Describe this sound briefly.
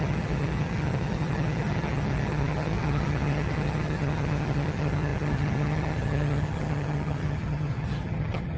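The 5.4-litre V8 of a 2007 Ford F-150 idling steadily, with its sound mostly low-pitched.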